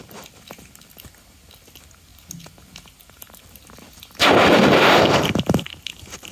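Puppy eating wet food chunks from a stainless steel bowl: soft scattered smacking and licking clicks. Just past the middle comes a loud rustling burst of noise lasting about a second and a half.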